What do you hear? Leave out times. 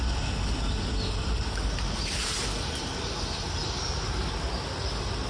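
Early-morning outdoor garden ambience: a steady low rumble and hiss with no clear single source.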